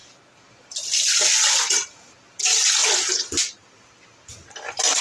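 Water poured into an empty metal pressure cooker in two pours, each a little over a second long, splashing against the pot's bottom. Near the end comes a shorter splash as raw beef pieces are tipped into the water.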